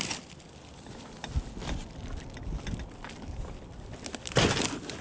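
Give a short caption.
Rustling and crinkling of belongings being handled while a box is rummaged through, in two longer stretches with a few light knocks between.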